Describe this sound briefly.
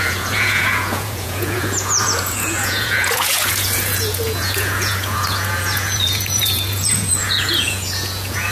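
Birds calling over and over in the background, short arched and down-sliding calls, over a steady low hum.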